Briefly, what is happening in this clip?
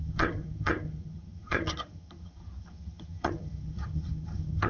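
Kitchen knife chopping vegetables on a plastic cutting board.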